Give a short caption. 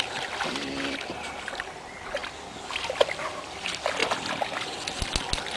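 Two bulldogs moving through a shallow muddy stream and wet grass, with splashing, rustling and dog noises.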